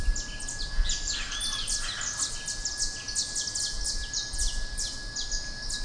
Praia do João Paulo
Birds of Florianópolis at 6am. One can hear the backgroud sound of the highway.
Florianopolis, Brazil, Birds